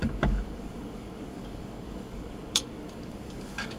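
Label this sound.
clicks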